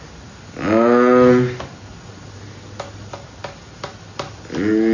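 A man's voice making two drawn-out hesitation sounds while thinking, one about half a second in and one near the end, each held on a single pitch for about a second. A few faint clicks fall in the quiet between them.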